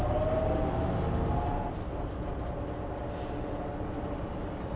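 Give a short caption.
1998 MAN NG 312 articulated bus's diesel engine and gearbox under acceleration.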